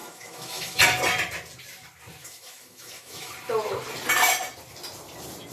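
Dishes and utensils being washed by hand at a kitchen sink, clattering and clinking against each other, with two loud clanks about half a second in and near the middle of the second half.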